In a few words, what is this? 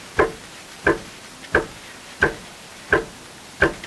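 sieve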